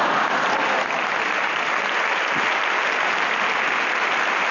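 Theatre audience applauding, a steady round of clapping that is a little louder at first and then holds even.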